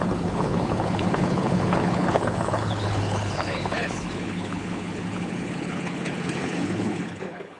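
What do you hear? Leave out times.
Truck engine running steadily as the truck drives slowly up the gravel track, with small crunches and clicks from the tyres on the gravel.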